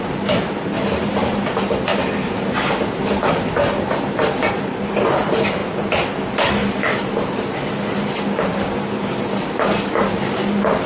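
Spatula tapping and scraping against a frying pan as eggs are scrambled over high heat: irregular sharp clicks over a steady low hiss.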